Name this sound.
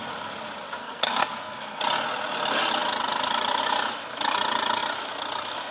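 tractor engine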